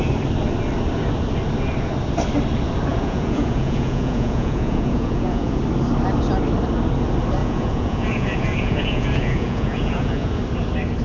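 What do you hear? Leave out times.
Steady low engine-like rumble with a constant low hum, under indistinct crowd voices.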